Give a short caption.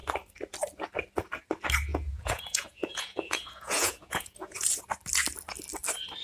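Close-miked eating: a steady run of crunching bites, clicks and wet chewing as chicken roast and rice are eaten by hand.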